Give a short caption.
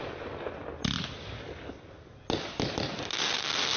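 A 25-shot consumer cake firework going off.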